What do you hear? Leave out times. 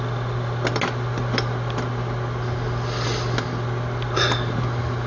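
Steady low hum of room tone, broken by a few sharp clicks.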